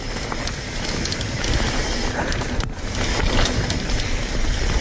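Mountain bike riding fast down a packed-dirt singletrack, heard from a handlebar-view action camera: a steady rough rush of tyres on dirt and wind, with a few sharp knocks from the bike going over bumps.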